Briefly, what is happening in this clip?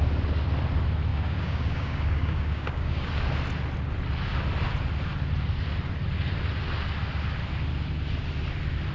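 A steady low engine drone under rushing water noise that swells and eases, with wind buffeting the microphone.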